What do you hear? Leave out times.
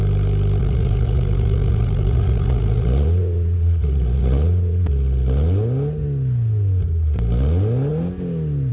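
Toyota 86 flat-four engine heard at the tailpipe through a Rosso Modello titanium aftermarket muffler: idling steadily.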